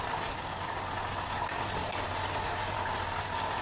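Hot ghee sizzling as a steady hiss, with two sharp clicks of a spoon about one and a half seconds in as khoya is spooned onto the ghewar.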